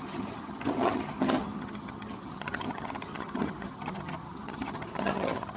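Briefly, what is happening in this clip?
Handling noise of a large Louis Vuitton Keepall 55 duffel bag in coated canvas with leather handles and metal hardware: several knocks and rustles as it is lifted and its handles and strap are moved.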